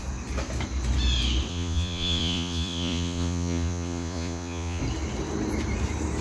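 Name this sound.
insects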